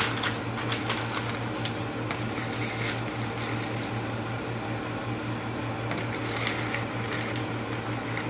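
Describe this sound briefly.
A steady low electric hum, like a motor or fan running.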